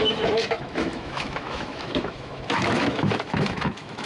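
Clattering knocks and scraping as a slatted rock lobster pot is hauled over the back of a boat onto the deck, with a louder burst of noise about three seconds in.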